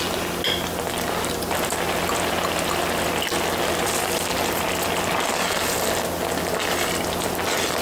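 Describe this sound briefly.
Thick roasted red pepper sauce bubbling at a simmer in an enameled cast-iron pot while a wooden spatula stirs it, with scattered sharp clicks of the spatula against the pot.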